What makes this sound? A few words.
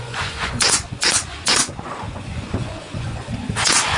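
nail gun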